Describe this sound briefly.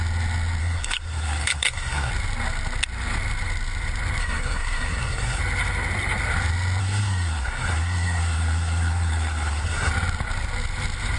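Honda Varadero motorcycle engine running as it rides a muddy dirt trail, with heavy wind rumble on the helmet-mounted microphone.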